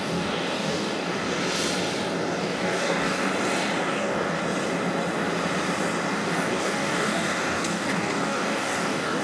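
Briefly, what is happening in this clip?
JCB Fastrac tractor's diesel engine running steadily under load, pulling a Kuhn VB 2160 round baler that is picking up and baling hay, the two machines' noise blending into one even drone.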